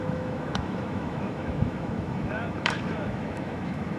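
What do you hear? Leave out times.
Baseball bat hitting tossed balls in a batting cage.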